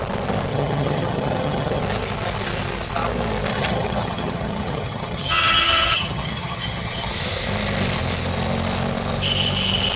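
Small auto-rickshaw engine running steadily while moving through street traffic, heard from inside the cab. A vehicle horn honks once for about half a second near the middle, and a higher-pitched horn sounds near the end.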